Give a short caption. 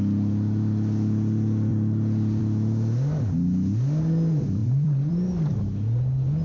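Jet ski engine running steadily at speed with a constant drone.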